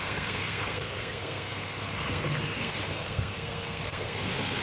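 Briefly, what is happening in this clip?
Cylinder vacuum cleaner running, its floor head sucking along bare wooden floorboards: a steady rushing hiss over a constant motor whine, rising and falling a little as the nozzle moves.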